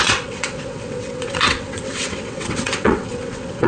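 A deck of tarot cards being shuffled by hand: short papery rustles of the cards every second or so, loudest at the start and near the end.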